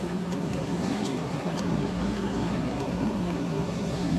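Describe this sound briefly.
Steady low machine hum with a constant tone, with a few faint clicks on top.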